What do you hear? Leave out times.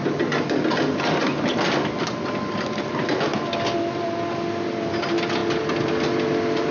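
Hitachi hydraulic excavator running.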